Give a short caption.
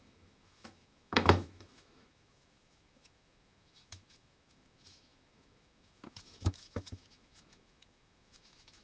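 Workshop knocks and thunks, as from hard workpieces or tools being handled, tapped and set down.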